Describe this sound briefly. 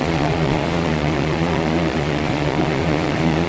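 Electric fan running steadily: a constant whir with a low hum underneath.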